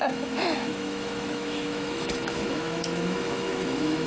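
A baby being spoon-fed: a few short, soft mouth and vocal sounds in the first second, one sliding down in pitch, then a couple of faint clicks over a steady background hum.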